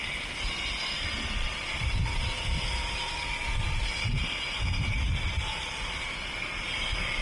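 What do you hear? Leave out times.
Electric alpaca-shearing handpiece running steadily with a high whir.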